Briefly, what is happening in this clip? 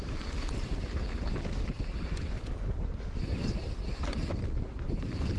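Wind rushing over the microphone of a mountain bike descending a dirt trail, with tyre noise on the dirt and short knocks and rattles from the bike over bumps.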